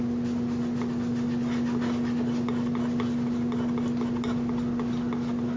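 Plastic palette knife scraping and dabbing thick acrylic paint, picking it up off palette paper and laying it onto a small wood panel in short scratchy strokes, over a steady low hum.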